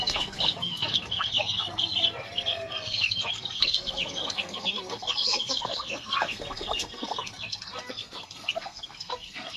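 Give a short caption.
Free-range village chickens (ayam kampung) clucking.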